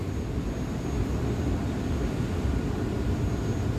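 Steady drone of a New York City subway car standing at the platform with its doors open, its ventilation and on-board equipment running, with a low rumble under a fainter hiss.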